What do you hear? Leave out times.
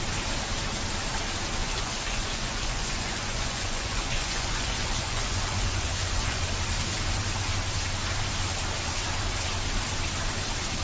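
Steady rain falling without a break: an even hiss of drops over a low steady rumble.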